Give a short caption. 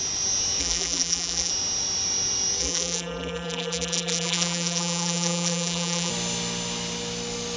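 Electric T-Rex 450 clone RC helicopter flying.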